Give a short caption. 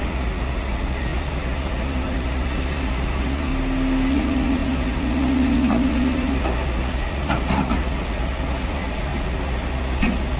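Heavy diesel engines of a Volvo EC950E crawler excavator and a Belaz haul truck running steadily as the excavator loads the truck.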